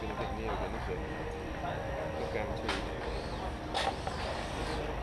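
Busy rally service bay: a steady low hum under indistinct chatter, with a sharp knock about four seconds in as mechanics work on the car.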